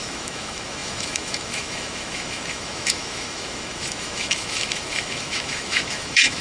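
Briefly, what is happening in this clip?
Carving knife and fork working through a roast turkey in a metal roasting pan: faint scraping and crackling as the blade slices the meat.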